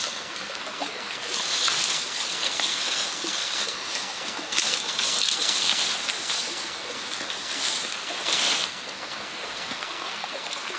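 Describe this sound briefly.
Small forest stream running steadily.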